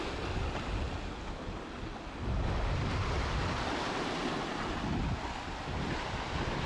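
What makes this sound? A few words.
ocean waves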